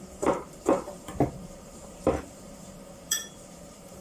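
Kitchen knife chopping garlic on a cutting board: about six irregular knocks in the first two and a half seconds. A single ringing metallic clink follows about three seconds in.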